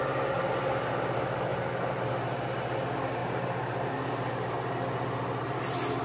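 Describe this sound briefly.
Caltrain EMD F40PH diesel-electric locomotive's engine running steadily as it pulls out and pushes its train away, the engine sound slowly fading.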